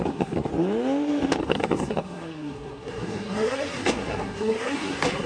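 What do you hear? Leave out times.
Engine of a pre-production Toyota Supra (A90) being blipped while standing still, heard close at the exhaust tip: about five quick revs, each rising and falling back, the fourth and fifth smaller. Sharp crackling clicks run between the revs.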